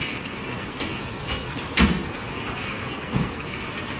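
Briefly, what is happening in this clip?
Steady background noise of a commercial kitchen, with a few sharp metal clanks of strainer baskets and utensils on the stainless counter.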